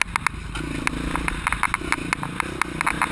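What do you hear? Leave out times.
Off-road motorcycle engine running along a rough dirt track, its revs rising and falling, with frequent sharp rattles and knocks as the bike jolts over the bumps.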